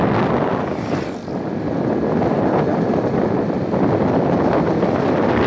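Heavy wind buffeting on the microphone of a motor scooter riding at speed, mixed with the scooter's running and road noise; it eases briefly about a second in.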